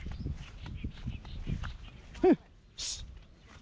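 Footsteps and rustling through grass, then a single short, loud animal call about two and a half seconds in that rises and falls in pitch, followed by a brief hiss.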